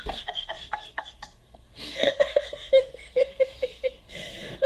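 A woman laughing in runs of short rhythmic bursts, with a brief pause for breath about one and a half seconds in.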